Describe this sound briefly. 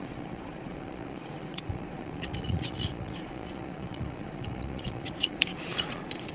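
Scattered light clicks, taps and rattles of a disassembled phone charger's plastic casing and circuit board being handled and set down on a cloth-covered table.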